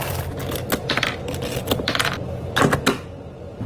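Plastic snack pouches crinkling and clicking as they are handled and set into a wooden tray, with sharp crackles about one, two and three seconds in.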